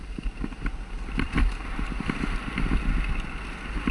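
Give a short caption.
Mountain bike riding fast down a rough dirt singletrack: a steady low rumble of tyres on the trail, broken by frequent rattles and knocks as the bike hits bumps.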